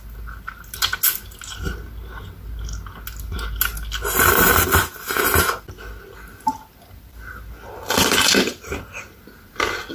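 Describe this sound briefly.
Close-miked chewing of stir-fried instant noodles with vegetables, wet with some crunch, broken by about five louder bursts as mouthfuls of noodles go in.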